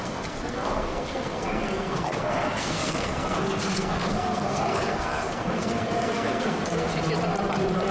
Maly Rynek, Kraków
Soundwalk along ul. Mikołajska from Rynek Główny (Main Square) to Mały Rynek, a local Pierogi Festival happening there.
August 2011